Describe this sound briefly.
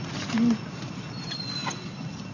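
Macaques moving over dry leaf litter, a short burst of rustling and scuffling.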